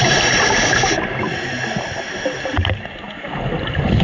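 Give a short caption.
Underwater dive audio.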